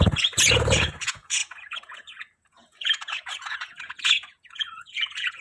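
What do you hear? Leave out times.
Baby budgies chirping in irregular bouts inside a nest box.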